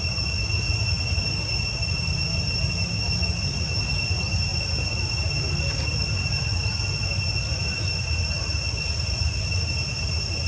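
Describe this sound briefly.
Insects droning with a steady, high, unbroken tone, over a low rumble.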